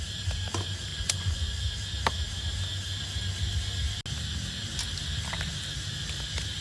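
Steady chorus of crickets and other night insects over a low steady hum, with a few light clinks of a metal ladle against the pot and glass bowl as curry is ladled out.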